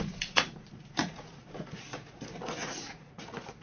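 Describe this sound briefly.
A shrink-wrapped cardboard box being unwrapped and opened by hand: plastic wrap tearing and crinkling, cardboard flaps rustling, and scattered knocks of the box against the table.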